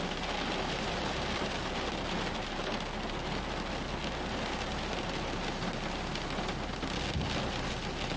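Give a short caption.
Steady rain falling.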